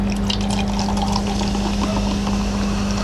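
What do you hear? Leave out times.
Broth simmering and bubbling in an electric hot pot over a steady hum.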